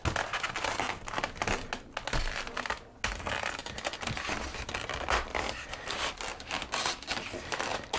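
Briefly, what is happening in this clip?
EPO foam wing being slid and worked into the fuselage of a Volantex Saber 920 RC plane by hand.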